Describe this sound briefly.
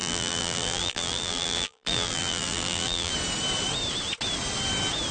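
Air-powered die grinder running in several long runs, its high whine dipping in pitch and recovering as the bit bites into a sheet-metal plate, grinding out the rest of an outlet cut-out.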